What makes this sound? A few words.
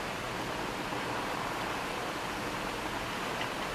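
rain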